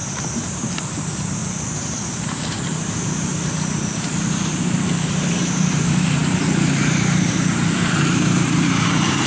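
Outdoor ambience: a high, shrill insect chorus swelling and fading in slow, even waves over a steady low hum of distant traffic, with a few light rustles in the leaf litter.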